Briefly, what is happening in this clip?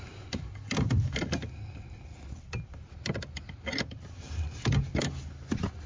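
A 14 mm wrench clinking and clicking against the nut and metal bracket of a brake light switch as the nut is loosened: scattered sharp metallic clicks.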